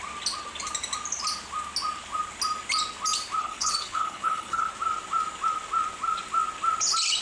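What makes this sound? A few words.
partridge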